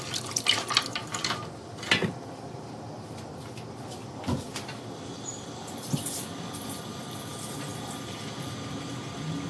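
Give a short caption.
Beef broth simmering in a metal pot, with faint bubbling ticks and drips.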